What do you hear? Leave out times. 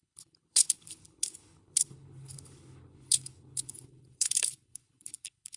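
Acrylic beads clicking and rattling against a clear plastic compartment tray and each other as they are picked through and sorted: many irregular, sharp clicks. A low rumble runs under the clicks in two longer stretches.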